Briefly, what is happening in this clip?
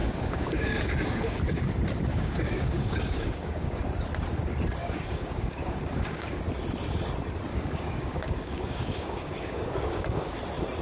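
Wind buffeting a phone microphone over outdoor city street noise, rising and falling in gusts, with scattered faint clicks.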